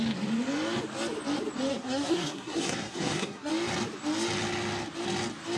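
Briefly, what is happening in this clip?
Mercedes-Benz W202 C-Class doing a burnout.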